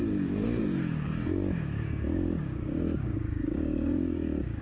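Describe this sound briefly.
Dirt bike engine being ridden hard, revving up and down over and over as the throttle is worked.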